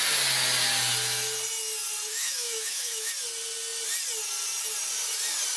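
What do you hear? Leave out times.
An angle grinder grinding the edge of a small steel plate, its whine wavering up and down as the disc bites and eases off.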